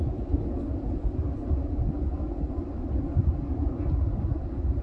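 Low, uneven rumble of wind buffeting the microphone, gusting up and down.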